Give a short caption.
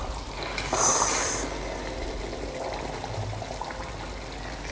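A spoon stirring a simmering yam and fish pottage in a pan, the sauce sloshing.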